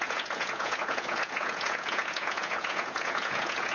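Audience applauding, many people clapping together in a dense, steady patter.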